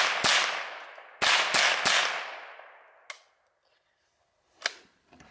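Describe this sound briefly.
Ruger 10/22 firing .22 Long Rifle in quick semi-automatic succession: about seven sharp cracks in two quick groups, each ringing out behind. The string breaks off and two lighter clicks follow, a feeding stoppage with the BX-25 magazine that the shooter can't pin on the gun, the ammo or the magazine.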